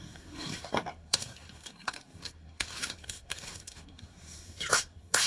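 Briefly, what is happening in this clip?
Cooked blue swimming crabs (alimasag) scooped out of a metal wok into a plastic bowl with a plastic ladle: shells clattering and scraping against the ladle, wok and bowl.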